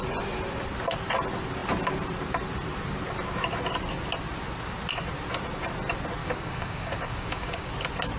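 Scattered sharp clicks and taps, about ten at irregular intervals, of hoses and their plastic clips being snapped into place by hand on an engine.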